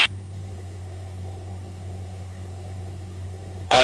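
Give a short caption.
Light-aircraft intercom or radio audio switching open and shut: short bursts of hiss.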